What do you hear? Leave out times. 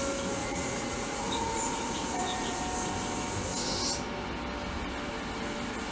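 Ultrasonic cleaning tank running, its water hissing with a few faint steady tones.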